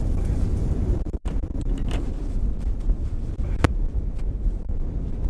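Strong wind buffeting the microphone: a constant low rumbling noise. A quick run of clicks comes just after the start, and a single click about three and a half seconds in.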